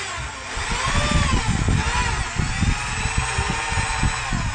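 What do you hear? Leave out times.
Electric drill with a long mixing rod stirring a bucket of thick homemade dishwashing liquid soap.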